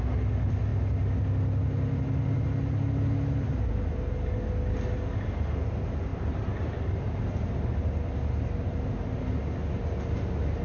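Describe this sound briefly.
Interior running noise of an ADL Enviro400 MMC double-decker bus under way, with engine and road rumble. The engine note climbs steadily and drops back sharply a few times as the gearbox changes up, with occasional light rattles.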